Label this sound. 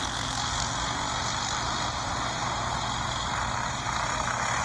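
kart engine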